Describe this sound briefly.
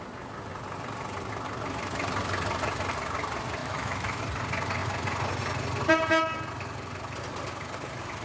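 A car door shuts with a thump.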